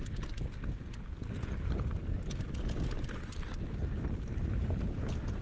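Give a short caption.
Mountain bike rolling down a rough dirt singletrack: tyre rumble and rapid rattling clicks from the bike over roots and stones, with wind buffeting the on-bike camera microphone.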